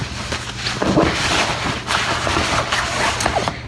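Fabric rustling as a padded changing pad is folded and a nylon diaper bag is handled, with a few light knocks about a second in.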